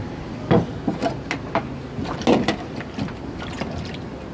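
A knife cutting vegetables, with sharp clicks and small knocks as pieces drop into a plastic blender jar and light wet splashing from the wet food.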